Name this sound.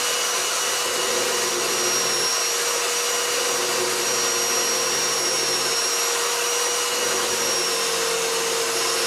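angle grinder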